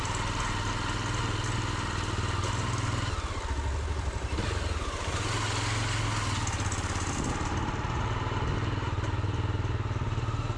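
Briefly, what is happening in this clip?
A vehicle engine running while under way, with a steady low rumble; its pitch rises and falls a few times.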